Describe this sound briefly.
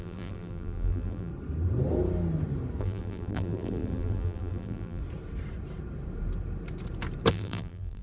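Inside a Chrysler 300 on the move: a steady low road and engine rumble.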